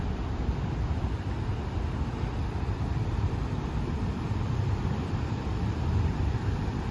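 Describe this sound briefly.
Pacific Ocean surf breaking and washing up the beach, heard as a steady, deep rushing rumble without distinct separate crashes.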